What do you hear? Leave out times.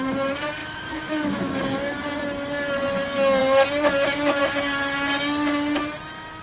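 Handheld rotary tool cutting a hole through the wall of a clear plastic storage box: a steady motor whine whose pitch sags as the bit bites into the plastic and picks up again as it eases.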